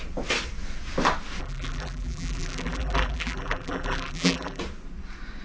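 A hand-held green pad scrubbing grime off the cast-iron body of a 1964 Bridgeport turret milling machine: about nine short, irregular scraping strokes, some in quick pairs.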